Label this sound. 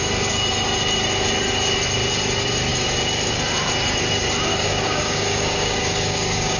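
quilting machine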